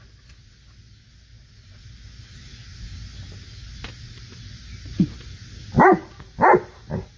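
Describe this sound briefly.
Newfoundland dogs barking in play.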